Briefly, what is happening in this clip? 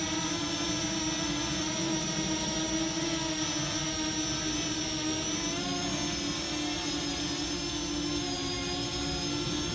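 Parrot Anafi quadcopter hovering close by, its propellers giving a steady whine whose pitch wavers slowly up and down as the drone drifts about, unable to hold its position.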